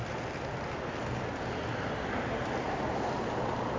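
Steady city street traffic noise, an even low rumble of passing cars.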